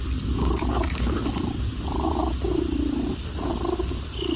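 Domestic cat purring steadily while its back is scratched, the purr swelling and easing with each breath about once a second.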